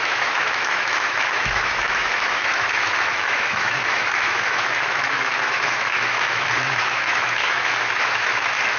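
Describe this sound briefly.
Large congregation applauding.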